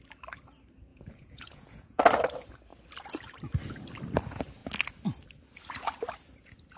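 Shallow muddy water sloshing and splashing as hands and a stick grope in it for mussels, in irregular bursts with the loudest splash about two seconds in.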